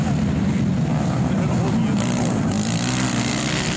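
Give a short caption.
Several ATV engines racing together in a steady, loud drone, their pitch rising and falling as the riders accelerate and back off.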